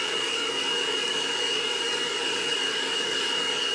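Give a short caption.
Hair dryer blowing steadily, a constant rushing noise with a high whine.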